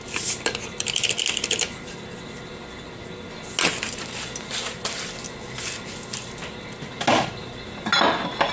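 Salt going onto a bowl of salad: a quick run of small dry clicks lasting about a second and a half, then a single click midway and three sharper knocks near the end, like containers and utensils set down on the worktop.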